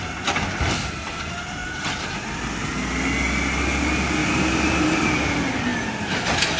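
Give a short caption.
Peterbilt 320 CNG side-loader garbage truck running as it drives and pulls up, its engine and whine rising and falling in pitch.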